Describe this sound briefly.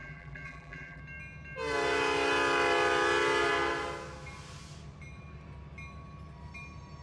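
Diesel freight locomotives, an EMD SD40-2 leading and a GP15-1 behind, rumbling as they pull out of a siding toward a grade crossing, with a bell ringing.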